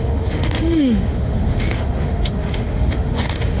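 Steady low rumble inside a moving car's cabin, with a woman's appreciative falling 'hmm' about a second in and a few short crisp crackles as she eats crackers out of a plastic bag.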